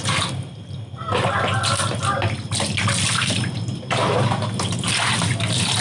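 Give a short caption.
Water poured from a plastic dipper, splashing onto a concrete floor and over a large freshwater eel as it is rinsed by hand, in a string of irregular splashes with short pauses between pours.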